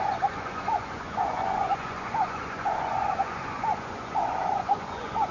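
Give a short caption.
Wildlife sounds.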